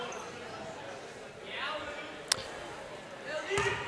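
Gymnasium crowd chatter and faint voices between plays, with one sharp knock about two and a half seconds in: a basketball bouncing on the hardwood floor.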